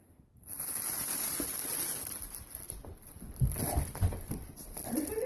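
Cellophane wrapping on a large wicker basket crinkling and rustling as it is grabbed and handled, with a few low bumps about three and a half seconds in. A short voiced grunt opens it and another brief voiced sound comes near the end.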